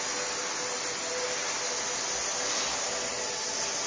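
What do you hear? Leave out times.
Gravity-feed airbrush spraying paint thinned with lacquer thinner: a steady high hiss of compressed air.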